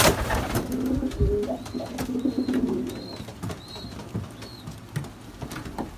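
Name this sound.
pigeon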